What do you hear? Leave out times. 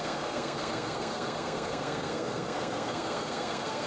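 Steady jet engine noise from a fighter aircraft in flight, holding an even level with no breaks.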